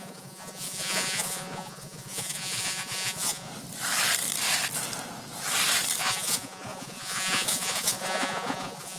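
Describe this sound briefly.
Dry clay-soil chunks crushed and crumbled by hand, a gritty crunching with loose grit and small pieces falling into a terracotta pot.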